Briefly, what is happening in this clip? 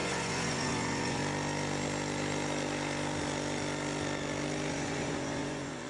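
ATV engine running at a steady pitch under load as the quad ploughs through deep snow.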